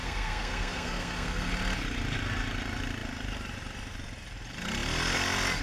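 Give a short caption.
Honda 450 ATV's single-cylinder four-stroke engine running under way, its pitch rising and falling several times mid-way as the throttle is worked, with wind noise and rumble on the helmet-mounted microphone.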